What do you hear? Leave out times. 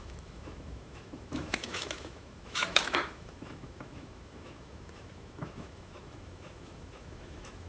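Scattered metallic clicks, clinks and knocks of new brake pads, their wear sensor and the front brake caliper of a Mercedes W204 being handled and fitted.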